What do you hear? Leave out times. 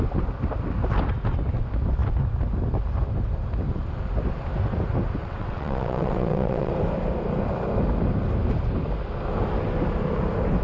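Yamaha XMAX single-cylinder scooter running at road speed, its engine drone mixed with heavy wind buffeting on the microphone and road noise.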